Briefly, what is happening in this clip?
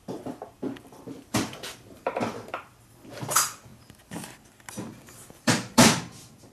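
Steel parts and tools being handled on a stopped metal lathe: irregular metal-on-metal clinks and knocks at uneven intervals.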